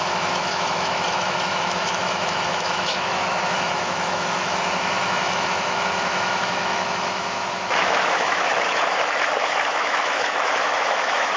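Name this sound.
dredger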